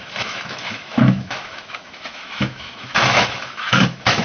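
Rolls of toilet paper being set down and stacked on a wooden shelf: a few soft knocks against the wood with light brushing of paper between them.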